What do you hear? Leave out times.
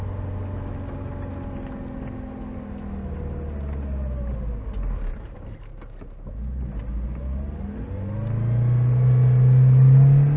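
Lada Niva's four-cylinder petrol engine working hard in first gear through mud.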